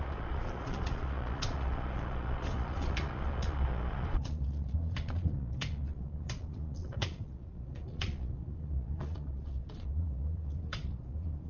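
Dry plant stems and leaves snapping and crackling as they are pulled and broken by gloved hands: an irregular scatter of sharp clicks. A steady hiss underneath stops suddenly about four seconds in.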